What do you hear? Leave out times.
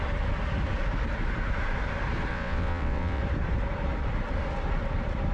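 Steady wind noise buffeting the microphone of a camera carried on a road bicycle at race speed, over a low road rumble and a steady mechanical hum.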